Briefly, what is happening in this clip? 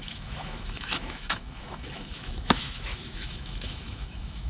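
Handling noise at a wooden workbench: scattered clinks and knocks as a large steel socket and other tools are picked up and set down.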